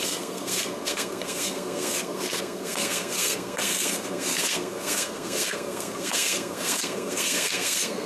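Hands rubbing and squeezing flour with blended split-pea paste in a plastic bowl: a run of soft, irregular rustling strokes, with one sharp click about three seconds in.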